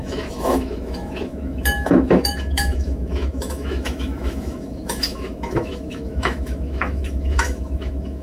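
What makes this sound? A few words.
tableware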